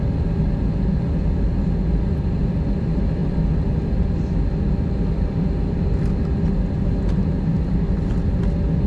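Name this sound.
airliner engines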